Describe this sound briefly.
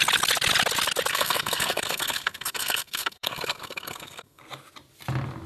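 Ratcheting screwdriver with a socket bit clicking rapidly as it turns the nuts of a bolt-type bearing puller, drawing a bearing out of its bore.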